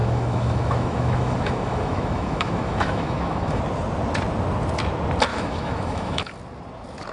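Skateboard wheels rolling on street pavement: a steady rumble with scattered sharp clicks, and a louder clack about five and a half seconds in. The rolling stops suddenly with a knock near the end, leaving a few faint clicks.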